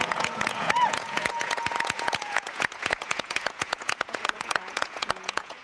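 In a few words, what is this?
applause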